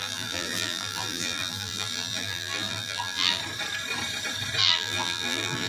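Duck, onion and carrot simmering steadily in a frying pan while a metal spoon spreads raw rice over them, with two light scrapes of the spoon in the second half.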